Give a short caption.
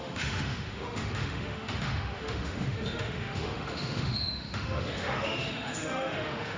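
Basketball being dribbled and bouncing on a hardwood gym floor, with short high sneaker squeaks and players calling out, all echoing in a large gymnasium.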